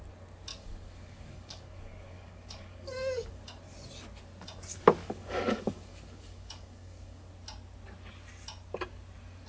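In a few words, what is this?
clock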